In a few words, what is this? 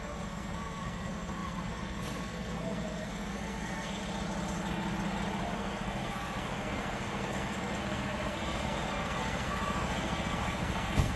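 fire truck siren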